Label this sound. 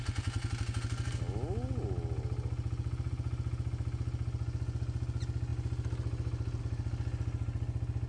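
ATV engine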